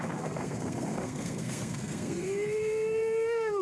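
Wind rushing over the microphone with the ride noise of a moving e-bike. About two seconds in, a person lets out one long, drawn-out wordless shout that holds for about a second and a half and drops in pitch as it ends.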